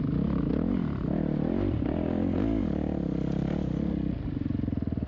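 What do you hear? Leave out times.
Yamaha YZ450F dirt bike's single-cylinder four-stroke engine running under load.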